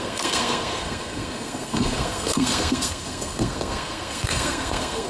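Badminton racket strikes on a shuttlecock during a rally: four sharp cracks one to two seconds apart over a quiet arena background.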